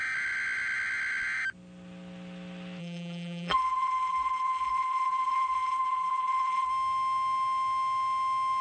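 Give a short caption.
NOAA Weather Radio EAS/SAME test signal.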